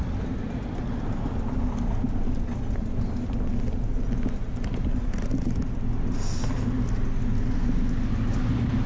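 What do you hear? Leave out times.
Steady low rumble of riding noise on a bike-mounted camera's microphone.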